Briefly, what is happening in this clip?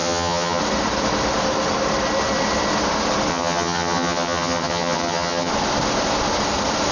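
Carton labelling and printing machine running: a steady mechanical whir and hiss with a faint hum underneath, unchanging throughout.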